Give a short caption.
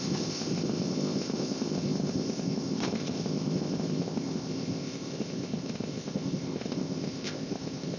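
A gillnet boat's engine running steadily, with a few light clicks over it.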